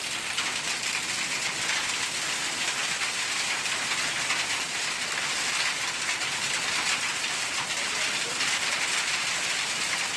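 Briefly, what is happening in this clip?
Hailstorm pelting a lawn, a road and tree leaves: a dense, steady hiss of countless small impacts.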